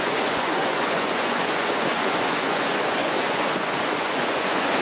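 Heavy rain pouring down in a sudden tropical downpour, a loud, steady hiss.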